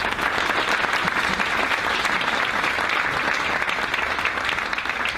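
Audience applauding steadily: a dense, even clapping that begins just as the talk ends.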